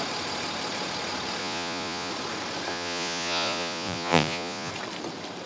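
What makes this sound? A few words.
car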